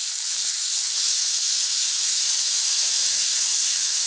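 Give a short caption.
Steady high-pitched hiss with no rhythm or distinct events.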